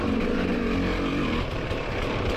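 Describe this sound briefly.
KTM EXC enduro bike engine running steadily on a dirt trail.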